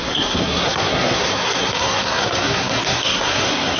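Players' voices calling out during an amateur football match on artificial turf, with scattered sharp knocks of the ball being kicked and of footfalls.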